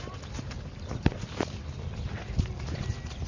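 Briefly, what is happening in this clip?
Pony trotting on grass, its hooves making dull, uneven thuds, over a low rumble of movement noise with a few sharp clicks.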